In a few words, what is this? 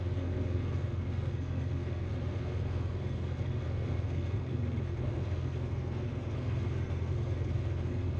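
aircraft engine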